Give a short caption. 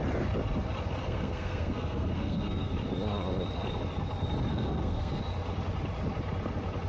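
Honda SP 125's single-cylinder engine running on the move, with wind rushing over the microphone.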